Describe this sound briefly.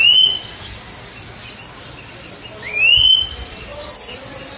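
A caged 'negrito' songbird whistling.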